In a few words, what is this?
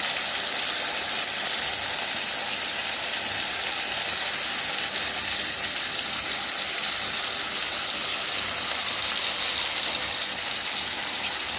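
frying pan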